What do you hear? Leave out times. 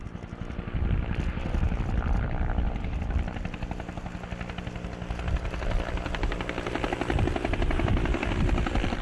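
Bell UH-1 helicopter with a two-bladed main rotor flying low overhead.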